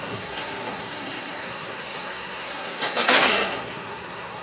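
Taki 1900 cement tank wagons rolling slowly along yard track, a steady rumble of wheels on rail, with one short loud burst of noise about three seconds in.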